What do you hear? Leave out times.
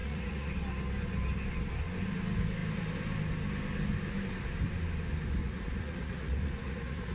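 Tram's motor running steadily as it carries passengers along, a low hum that shifts slightly in pitch a few times.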